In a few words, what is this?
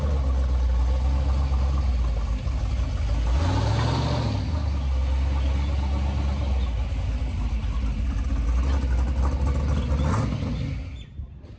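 car engine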